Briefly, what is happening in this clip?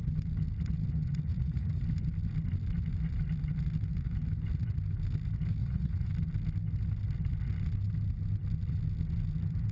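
Piper PA-28-161 Warrior III's Lycoming O-320 flat-four engine running steadily at low power while taxiing, a low, even engine sound heard from inside the cabin.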